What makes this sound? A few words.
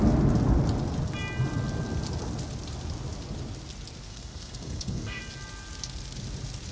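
thunderstorm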